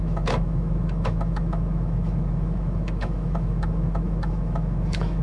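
BMW E53 X5 turn-signal relay ticking, a few sharp clicks a second, over the engine's steady idle. The indicators are being checked, and the left-hand rear indicator bulb has died.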